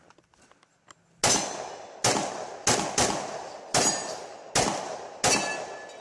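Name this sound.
pistol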